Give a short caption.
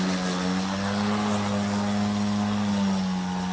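Hart 40-volt brushless battery push mower starting up.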